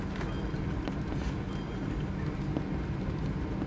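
Cabin noise inside a taxiing McDonnell Douglas MD-82: the steady drone of its rear-mounted Pratt & Whitney JT8D turbofans, with scattered light clicks and knocks.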